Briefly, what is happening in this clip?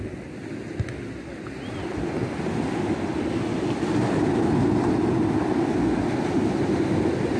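Small sea waves breaking and washing up a sandy beach.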